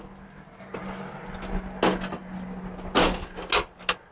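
A new sheet-steel battery box being forced into place in a Triumph TR2's body: about five sharp metallic knocks and bangs, the loudest a little after three seconds in, with a scrape of metal on metal in the first couple of seconds.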